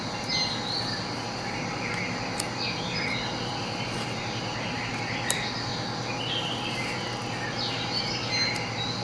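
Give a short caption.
Birds twittering and chirping continuously.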